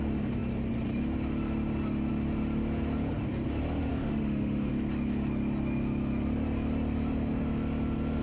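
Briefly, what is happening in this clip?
Honda Rancher 420 ATV's single-cylinder engine, bored out to 500, running under way, its pitch dropping and climbing again several times as the throttle is eased off and opened.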